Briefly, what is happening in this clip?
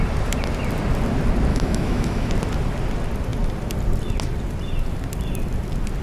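Log campfire burning, with sharp crackles and pops scattered irregularly through it over a low, continuous rumble.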